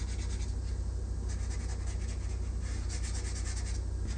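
Washable felt-tip marker rubbing in short, repeated strokes across a styrofoam foam tray as the flower stems are colored in green. A steady low hum runs underneath.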